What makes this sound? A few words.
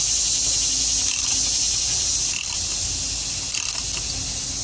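ratchet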